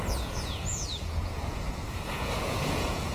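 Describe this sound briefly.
Sea waves washing ashore.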